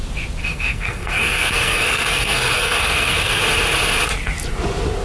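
A long draw on a vape: a faint, steady hiss of air pulled through the tank and the firing coil, lasting about three seconds and ending with a click.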